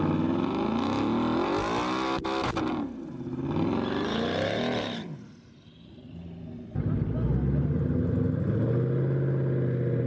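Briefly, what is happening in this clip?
Ford Mustang GT's 5.0 V8 revving hard in a burnout.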